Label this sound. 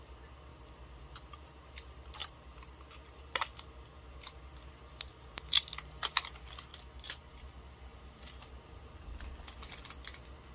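packaging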